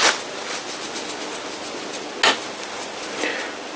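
Small screwdriver tip clicking and scraping against the metal protector ring on a lathe spindle nose, with one sharp metal click about two and a half seconds in.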